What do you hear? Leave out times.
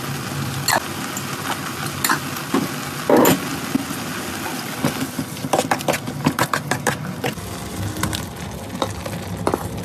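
Chopped chilies and garlic sizzling in a nonstick frying pan, stirred with a wooden spatula.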